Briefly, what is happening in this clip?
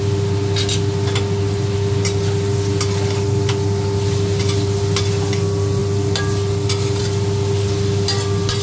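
Metal spatula scraping and clinking against a stainless steel wok as shrimp and onion are stir-fried, with irregular sharp clicks over a steady sizzle. A steady low hum runs underneath.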